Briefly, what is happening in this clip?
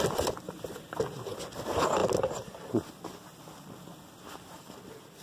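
Handling noise.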